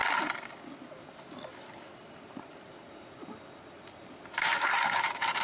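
A homemade magnet wheel's rotor arm turning on its pivot past a ring of small magnets. There is a short loud burst just after the start, then faint light ticking as it turns, then a sharp click about four and a half seconds in followed by about a second of noise as the arm sticks at a magnet and hangs.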